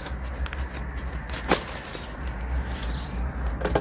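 Parcel packaging being torn and crinkled open by hand, with scattered crackles and a sharper snap about halfway through. A bird gives a short falling high whistle twice, over a steady low rumble.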